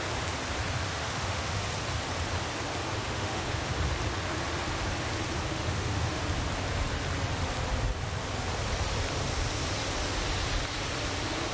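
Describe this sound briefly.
Heavy rain pouring and strong wind gusting through coconut palms in a tropical storm, a steady loud rush with a low rumble from the gusts.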